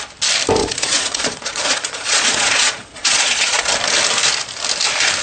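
Packaging crinkling and rustling as it is handled, in two long stretches with a short pause about two and a half seconds in, and a soft thump about half a second in.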